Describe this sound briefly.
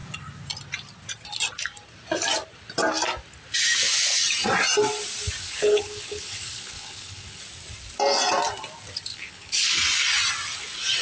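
Close-up eating sounds of rice pancake (chakuli pitha) being bitten and chewed. There are repeated short bursts of hissing and a few light clicks and clinks.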